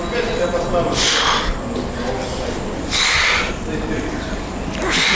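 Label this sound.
breathing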